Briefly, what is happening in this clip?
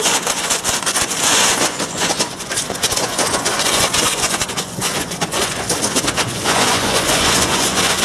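Newspaper masking and tape being pulled off a car body and crumpled by hand, an irregular rustling and crinkling of paper.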